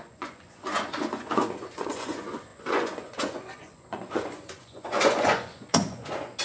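Galvanized corrugated iron sheet being worked: tin snips crunching and clicking as they cut through the sheet, then a hammer knocking nails through a sheet into the wooden fence frame, several sharp knocks in the last few seconds.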